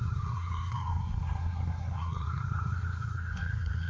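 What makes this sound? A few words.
siren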